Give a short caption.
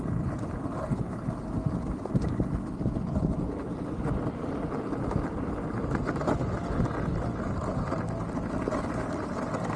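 Bustin Sportster longboard's urethane wheels rolling on asphalt, a steady rumble.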